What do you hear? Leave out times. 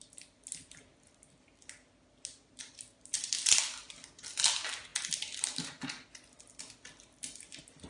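A small hand tool scraping, prying and clicking at the coil of a nebuliser's pump motor, with irregular scratches, knocks and clatters as the motor is handled on the table. The coil's winding turns out to be aluminium wire rather than copper.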